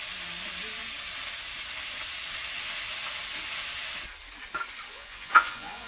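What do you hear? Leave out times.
Small fish sizzling as they fry in hot oil in a wok, the sizzle dropping and rising a few times. In the later part a metal spatula scrapes and taps against the pan as the fish are turned, one tap sharper than the rest.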